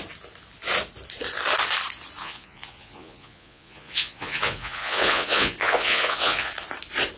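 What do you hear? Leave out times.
Hands kneading and squeezing glossy foam-bead slime.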